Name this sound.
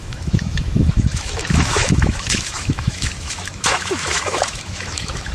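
water splashing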